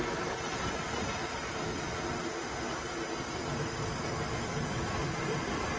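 Steady hiss of a water spray with a motor's hum beneath it, from a pressure sprayer washing out a solar water heater's glass tubes.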